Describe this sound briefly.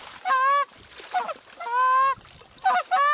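A flock of geese flying overhead, honking.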